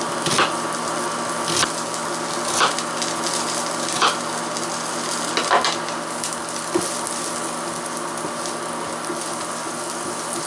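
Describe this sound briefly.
Minced garlic sizzling steadily in oil in a pan, with a knife slicing an onion on a wooden cutting board.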